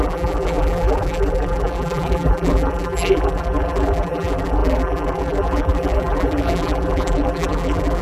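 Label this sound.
vehicle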